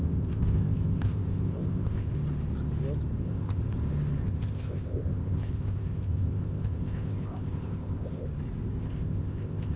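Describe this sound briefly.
Fishing boat's engine running steadily with a constant low hum, with faint voices of other people on board.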